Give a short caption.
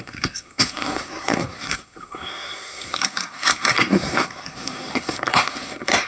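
A plastic multi-disc DVD case being handled: a run of sharp plastic clicks, snaps and rattles, with rubbing between them, as the discs in their trays are touched and the case is shut.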